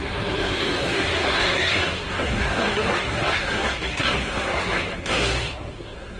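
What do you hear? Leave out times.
Outdoor race-paddock background.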